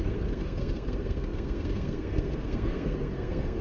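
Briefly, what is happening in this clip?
1984 Suzuki DR100's small single-cylinder four-stroke engine running at steady riding throttle under way, its note rising slightly.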